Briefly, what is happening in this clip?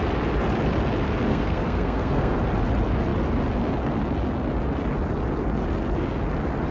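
Space Shuttle solid rocket boosters and main engines firing through liftoff and ascent: a loud, continuous, crackling rumble.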